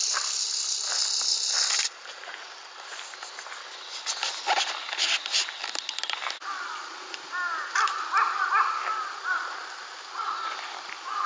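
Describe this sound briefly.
Outdoor ambience.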